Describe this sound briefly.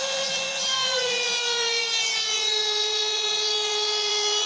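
Makita trim router running at full speed and cutting a finger-pull recess into the edge of a wood door, a high steady whine. Its pitch sags and recovers several times as it is pushed through the cut.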